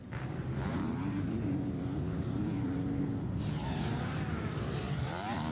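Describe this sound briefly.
Motocross dirt bike engines revving hard on a dirt track, the pitch climbing and dropping again and again as the riders shift and get on and off the throttle through corners and jumps.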